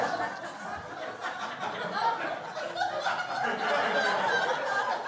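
Audience laughing at a stand-up punchline, many voices together, loudest at the start and then easing off.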